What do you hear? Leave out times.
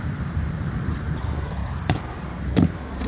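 Two thuds of a body landing on loose sand during a flip.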